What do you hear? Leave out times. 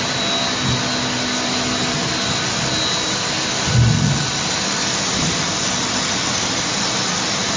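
JLCD 50-inch seamless circular knitting machine running at speed: a steady, loud mechanical hiss and whir from the needles and cam ring.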